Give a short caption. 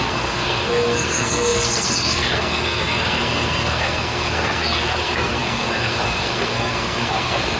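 Outdoor ambience with birds calling.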